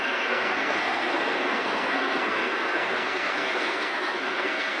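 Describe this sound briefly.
Freight cars of a mixed manifest train rolling past at close range: a loud, steady rumble and clatter of steel wheels on rail.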